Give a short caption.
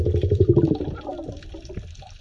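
Muffled underwater sound picked up by a diving camera: irregular rushes of moving water and bubbling gurgles, with occasional knocks, as a speared fish is handled underwater.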